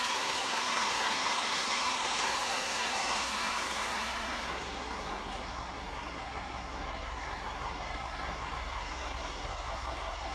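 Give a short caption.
Honda Acty kei truck's small mid-mounted engine idling steadily.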